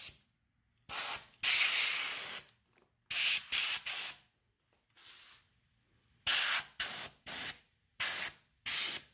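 Air-compressor blow gun hissing in short blasts of compressed air, blowing dust out of a mining rig's graphics cards. About a dozen bursts come in clusters of two or three, most a fraction of a second long and one held about a second, with gaps between them.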